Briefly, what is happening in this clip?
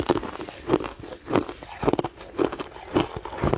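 A person biting and chewing ice.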